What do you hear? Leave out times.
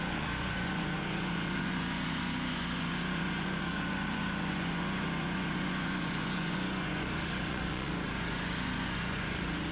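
A motor vehicle's engine running steadily while driving, a continuous low drone whose pitch rises and falls slightly.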